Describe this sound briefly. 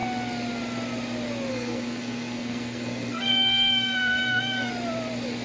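A domestic cat yowling at a dog.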